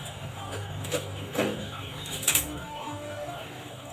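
A spoon and a plastic salt container being handled while salt is spooned out: a few light clicks and knocks, about one, one and a half and two and a half seconds in, over a low steady hum.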